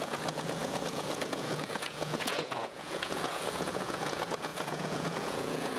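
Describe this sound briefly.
Skateboard wheels rolling over stone paving, with sharp clacks of the board popping and landing scattered through, a dozen or so at uneven intervals.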